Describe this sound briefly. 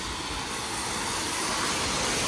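Rain in a street: scattered drops tapping close by over a light hiss.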